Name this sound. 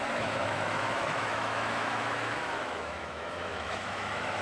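diesel engine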